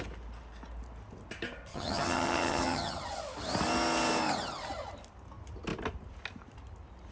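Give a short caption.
An electric power tool motor runs steadily.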